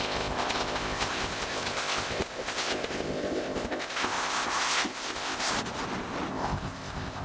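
Loud, steady wind rushing and buffeting over the front-seat rider's camera microphone as Kingda Ka's hydraulic launch sends the coaster train at high speed down the launch track and up the top-hat tower.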